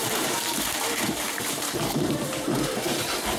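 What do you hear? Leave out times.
Wrapping paper and packaging rustling and crinkling as it is handled.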